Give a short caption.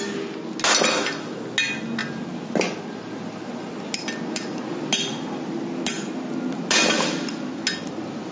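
Hammer blows on a steel socket set against the old front wheel bearing in a Proton Saga FLX steering knuckle, driving the bearing out.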